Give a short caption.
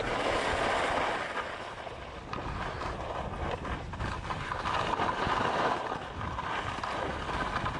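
Wind buffeting a GoPro HERO 7 Black's microphone during a fast ski descent, a steady low rumble. Over it, skis hiss and scrape on packed snow, swelling and fading several times with the turns.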